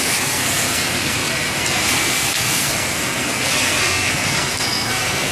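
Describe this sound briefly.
Car fire burning.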